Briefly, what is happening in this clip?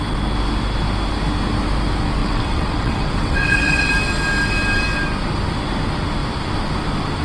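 JR East 701 series electric train standing at a station platform: a steady hum and rumble.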